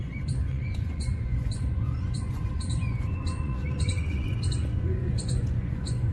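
Footsteps walking on a brick path, about two a second, over a steady low rumble, with small birds chirping and a short trill about four seconds in.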